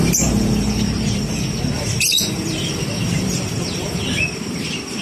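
Caged lovebirds chirping: a stream of quick high chirps, with two sharp, loud shrieks about half a second and two seconds in, over a low background rumble that dies away about three-quarters of the way through.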